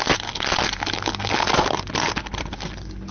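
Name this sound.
foil wrapper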